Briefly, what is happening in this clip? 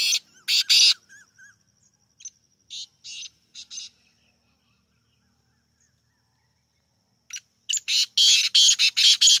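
Black francolin calling.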